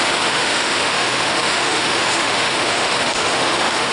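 Steady rain falling, an even hiss, with a few faint clicks from gear being handled.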